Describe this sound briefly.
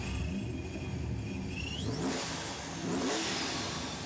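Car engine running loudly with a steady high whine, typical of a supercharger.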